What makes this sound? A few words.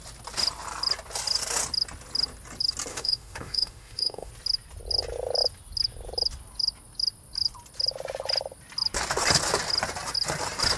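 crickets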